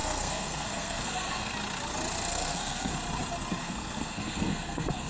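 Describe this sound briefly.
John Deere 4x4 tractor's diesel engine running steadily as it pulls a trolley loaded with soil.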